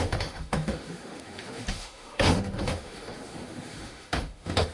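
Skateboard riding a wooden mini ramp: wheels rolling on the ramp surface, broken by sharp clacks and slaps as the board's wheels and tail come down on the wood. The loudest comes a little before halfway, and two come close together near the end.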